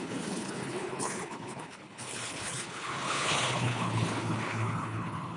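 Building-site noise: scraping and hiss, then a steady low motor hum that sets in about halfway through.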